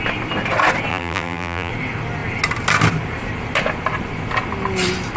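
Cardboard packaging being pulled out of a plastic water-filter pitcher: a handful of short rustles and knocks, the sharpest about half a second in.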